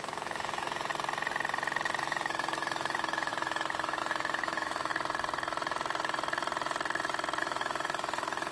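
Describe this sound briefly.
A 1952 Fleischmann 120/1 toy steam engine running fast and steady under steam, with the light mechanical clatter of the tinplate sausage-maker accessory it drives by belt.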